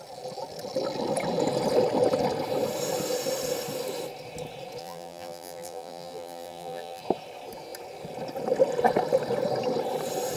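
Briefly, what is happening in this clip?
Scuba regulator breathing heard underwater.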